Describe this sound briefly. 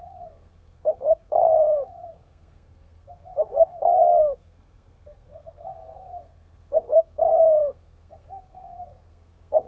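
A spotted dove cooing as a decoy.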